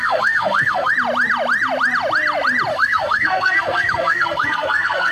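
Police car siren in a fast yelp, its pitch sweeping up and down about three times a second. It starts abruptly and runs without a break.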